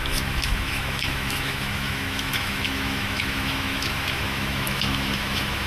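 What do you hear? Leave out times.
A toddler biting and chewing crisp pear slices, with small sharp crunching clicks scattered through.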